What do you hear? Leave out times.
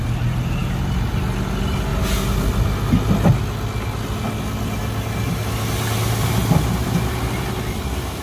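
Dump truck's diesel engine running steadily while the tipper bed lifts and unloads soil.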